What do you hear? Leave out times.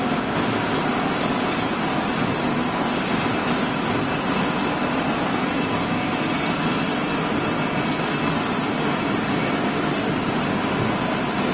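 Industrial machinery running steadily, giving a loud continuous mechanical din with a few faint steady whine tones over it and no change throughout.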